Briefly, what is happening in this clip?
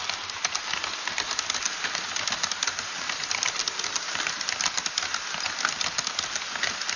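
HO-scale model trains running over a model truss bridge.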